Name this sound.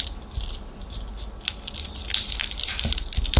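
whisk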